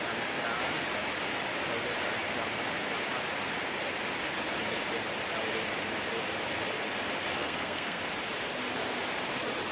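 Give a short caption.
Heavy rain falling hard onto corrugated metal roofs, a dense, even hiss that holds steady throughout.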